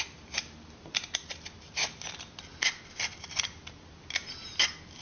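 A handheld vegetable peeler shaving thin slices off a radish: a dozen or so short crisp scraping strokes, roughly two a second.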